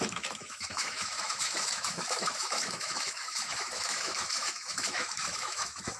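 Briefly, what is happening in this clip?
Tibetan mastiff puppies splashing and pawing at water in a plastic paddling tub, with irregular sloshing and scrabbling throughout.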